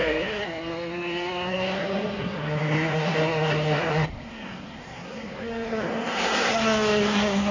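Several 125cc two-stroke kart engines running, their pitches rising and falling against each other. The sound drops away abruptly about four seconds in, then builds back and is loudest, with extra hiss, a couple of seconds later.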